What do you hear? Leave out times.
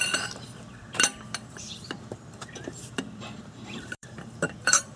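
Metallic clicks and clinks of hand tools working a car wheel's lug nuts.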